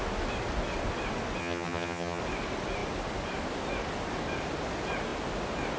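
A bird calling in a long, even series of short high chirps, about three a second, over a steady outdoor background hiss.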